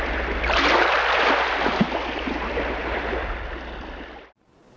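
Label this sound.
waves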